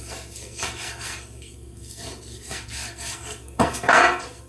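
Kitchen knife sawing through raw meat on a wooden cutting board: a run of faint rasping strokes, then two louder knocks about four seconds in.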